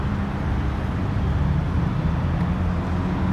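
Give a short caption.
Road traffic.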